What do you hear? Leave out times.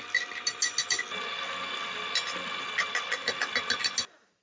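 Small electric kitchen appliance motor running steadily with a hum, with repeated sharp clicks and knocks over it.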